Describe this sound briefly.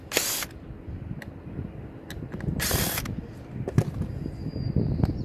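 Cordless drill/driver running in short spurts as it backs screws out of a sheet-metal control-board cover, with ratcheting clicks between the spurts.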